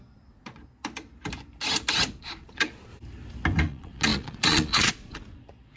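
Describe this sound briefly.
Hand ratchet wrench clicking in quick bursts, stroke after stroke, as the 7/16 U-bolt nuts on a rear leaf spring are snugged down evenly.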